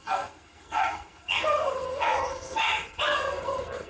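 Whiteboard marker squeaking against the board as lines are drawn, in about five separate strokes. The longest stroke lasts about a second.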